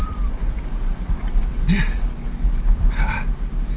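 Wind buffeting a GoPro microphone as a bicycle rolls along a paved path, a steady low rumble. A few brief, higher-pitched squeaks or calls come through about two and three seconds in.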